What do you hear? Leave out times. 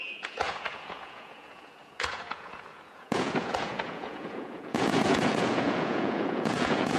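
Aerial fireworks display.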